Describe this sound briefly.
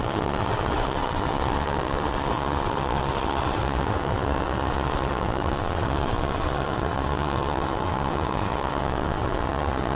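Steady rumble and hum of a cable car cabin in motion along its cable, even throughout with no sudden events.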